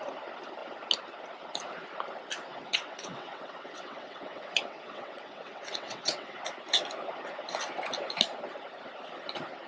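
A pit bull puppy licking and chewing at a chocolate mousse dessert cup: irregular wet smacks and small clicks, coming thicker in the second half.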